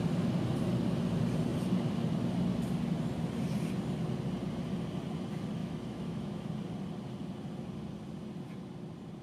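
A low, steady vehicle-like rumble that slowly fades away, with a few faint clicks in the first half.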